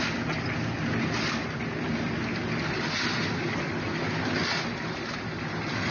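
Portable concrete mixer running with its engine humming steadily, while buckets of gravel are tipped into the turning drum about every one and a half seconds, each pour a rushing clatter of stones.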